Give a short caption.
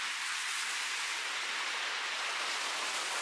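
Lake surf breaking and washing up on a sandy beach in a strong wind.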